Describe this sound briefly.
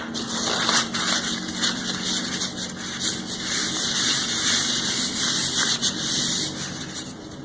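Paper kitchen towel rustling as it is folded over a damp, dye-soaked piece of beading foundation and pressed and rubbed flat by hand to blot off the excess acrylic colour.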